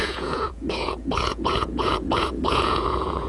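Breathy, wheezing laughter: quick bursts of out-breath a few times a second, with a longer drawn-out breath near the end.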